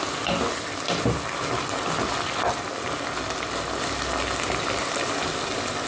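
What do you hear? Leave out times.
Chicken pieces, cauliflower and broccoli sizzling in oil in a nonstick pot, stirred with a wooden spoon that knocks against the pot now and then.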